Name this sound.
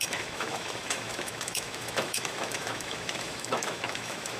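hand handling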